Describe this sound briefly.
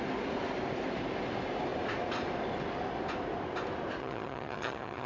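Trains passing.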